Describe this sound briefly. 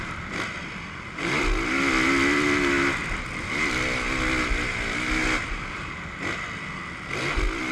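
Motocross dirt bike engine revving hard in repeated bursts of throttle.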